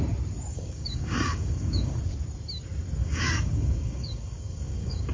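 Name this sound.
wind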